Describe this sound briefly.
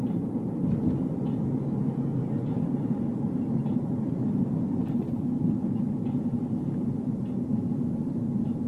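Road and engine noise inside a moving car's cabin: a steady low rumble.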